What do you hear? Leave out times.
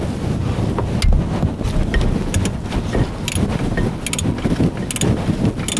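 A wrench working the alternator's lower mounting bolt in an engine bay.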